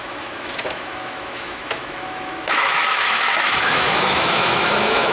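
1996 Mazda pickup engine starting suddenly about two and a half seconds in, after two faint clicks, and then running steadily, its cooling fan turning on a newly fitted fan clutch.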